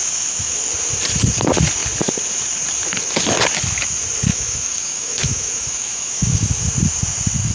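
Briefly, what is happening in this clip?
A steady, high-pitched drone of insects runs throughout.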